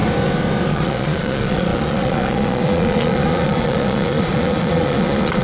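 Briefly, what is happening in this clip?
Steady background noise of a busy market: a constant low rumble with a faint steady hum, and a few faint clicks.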